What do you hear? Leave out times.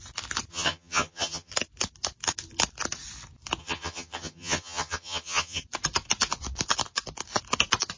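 Close-up handling of craft materials: a rapid run of sharp clicks and crackles as a clear plastic sleeve and a sticker sheet are handled and picked at with metal tweezers.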